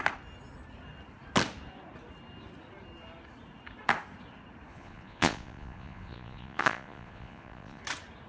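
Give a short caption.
Honor guards' boot heels striking stone paving in a slow ceremonial drill step.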